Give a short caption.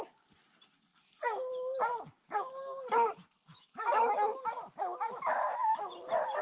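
Lion hounds baying: a long drawn-out bay falling in pitch.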